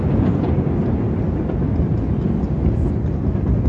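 Fireworks going off in a rapid, continuous barrage, the bursts running together into a steady rumble with fine crackling through it.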